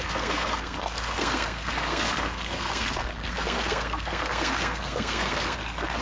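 Footsteps wading through shallow river water, a splash with each step, about two steps a second.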